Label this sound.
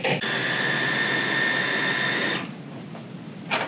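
blender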